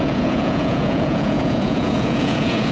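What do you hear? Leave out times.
GE AC4400CW and ES44AC diesel-electric locomotives working hard under load at the head of a long, loaded potash train on an upgrade.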